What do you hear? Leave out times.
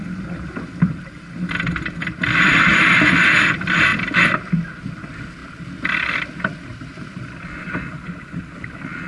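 Farr 280 sportsboat under sail: water rushing and splashing along the hull, with wind rumbling on the microphone. Several louder rushes of water come and go.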